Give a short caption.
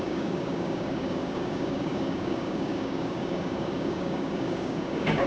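Interior of an ICTS Mark I rapid-transit car: a steady ventilation hum while standing.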